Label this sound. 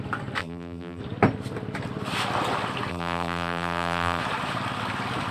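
fish splashing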